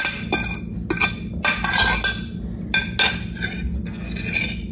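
A utensil clinking and scraping against a plate as shredded chicken is pushed off it into a slow cooker: a run of about a dozen sharp clinks and short scrapes, growing softer and stopping near the end.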